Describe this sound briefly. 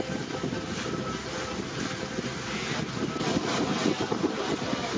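Steady wind rushing over the microphone aboard an open-sided boat under way across open water, with the low rumble of the boat's passage.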